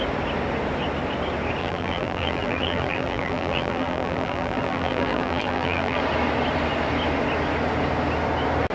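Steady low engine hum under a wash of outdoor noise, with small birds chirping over it through the first half or so. The sound cuts out for an instant near the end.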